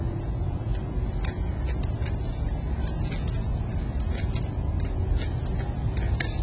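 Skateboard wheels rolling on concrete: a steady low rumble with scattered faint clicks.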